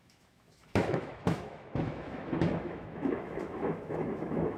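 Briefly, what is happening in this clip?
Close thunderclap.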